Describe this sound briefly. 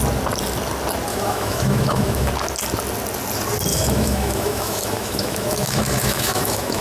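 A person chewing mouthfuls of french fries, close to the microphone, in a steady rhythm with soft crunches and small mouth clicks.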